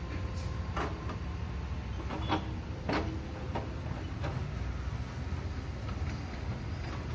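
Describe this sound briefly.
Diesel engines of a long-reach excavator and dump trucks running steadily.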